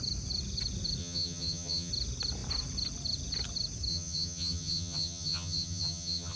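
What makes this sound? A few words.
insect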